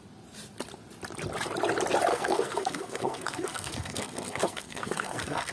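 Water trickling and splashing in a tub as a plastic toy is rinsed and rubbed clean by hand, starting about one and a half seconds in.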